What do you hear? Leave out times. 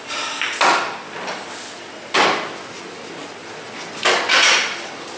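A handful of sharp knocks and clacks in a room.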